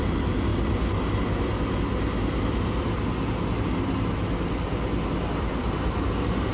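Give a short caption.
Pacific National NR class diesel-electric locomotives running as they pull a freight train slowly past, a heavy engine rumble that grows louder as the units draw level.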